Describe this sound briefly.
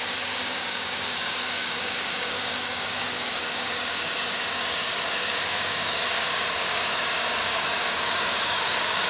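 Massey Ferguson 7618 tractor's six-cylinder diesel running under load as it pulls a five-furrow plough through the soil: a steady engine drone that grows louder as the tractor comes closer.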